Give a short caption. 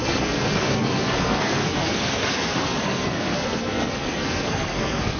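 Loud, steady rush of a fast torrent of muddy floodwater, an even noise with no breaks.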